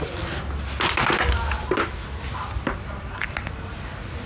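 Handling noise from hard plastic cordless tools being moved by hand: a quick cluster of clicks and knocks about a second in, then a few single taps.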